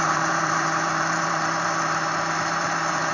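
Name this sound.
power drill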